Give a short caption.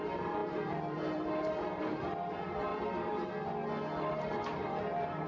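Ring of six church bells (tenor in E flat) being rung by rope, heard from the ringing chamber. The strikes follow one another continuously in changes, each bell ringing on over the others.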